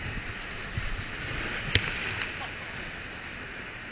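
Rushing, churning whitewater of a river rapid against the side of an inflatable raft, with splashing and low buffeting on the microphone. A single sharp knock about halfway through.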